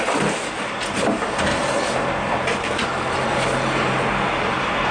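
Footsteps and knocks of cardboard boxes being handled and carried out through a doorway, followed from about one and a half seconds in by a steady low engine hum.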